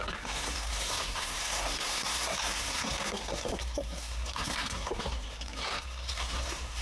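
Plastic bag crinkling as it is handled, with small clicks and clinks of items being set down on a wooden table. The crinkling is densest in the first half and gives way to scattered clicks.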